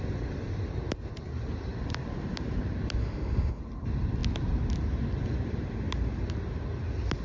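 Mute swans dabbling for seed at the water's surface: irregular sharp clicks, plops and drips as bills snap and heads dip and lift, the loudest about a second in, over a steady low rumble.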